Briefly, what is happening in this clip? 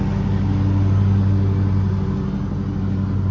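Lawn mower engine running steadily while cutting grass, a constant low hum whose loudness gently swells and eases.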